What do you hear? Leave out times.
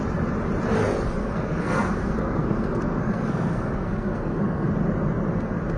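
Steady road and engine noise of a moving car on a highway, heard from inside the cabin, with a few brief swells of rushing noise.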